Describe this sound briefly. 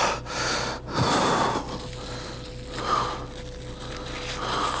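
A man breathing heavily.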